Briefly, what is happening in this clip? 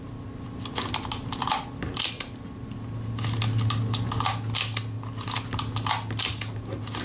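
Kodak Retina Reflex III being wound on and fired over and over.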